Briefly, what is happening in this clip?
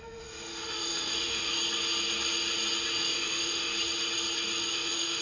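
CNC lathe turning steel with an Iscar WNMG carbide insert.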